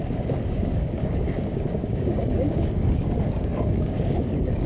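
Wind buffeting the microphone over water rushing past the hull of a boat under way, a steady low rumbling noise, with faint voices in the background.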